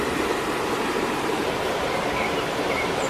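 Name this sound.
stream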